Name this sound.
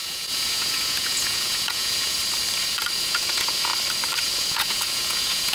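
drum unit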